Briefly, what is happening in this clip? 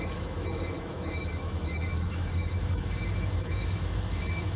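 Two EMD SD40-2 diesel-electric locomotives approaching slowly under power, their two-stroke V16 engines running with a deep steady drone that grows as they near. Thin steady high tones ring above the engine sound.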